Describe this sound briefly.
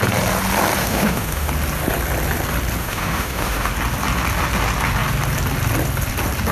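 A jet of water from a garden hose splashing onto leaves and soil: a steady hiss of falling water.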